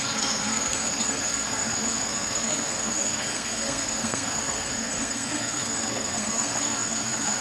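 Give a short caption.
Crickets trilling without pause in one steady high-pitched tone, over an even background hiss.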